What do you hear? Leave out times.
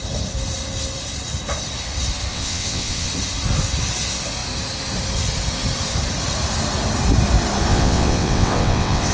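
Steam locomotive No. 51456, an ex-Lancashire & Yorkshire 0-6-0 saddle tank, at the platform.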